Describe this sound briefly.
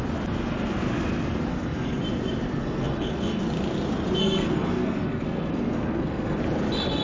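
A motor scooter's engine runs steadily as it rides through dense street traffic.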